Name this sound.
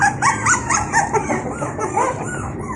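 puppy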